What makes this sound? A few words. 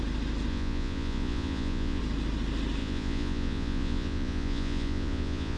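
bulldozer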